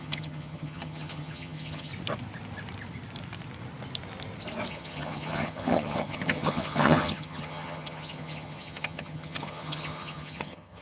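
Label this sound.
birds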